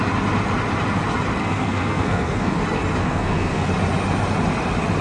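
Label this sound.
motor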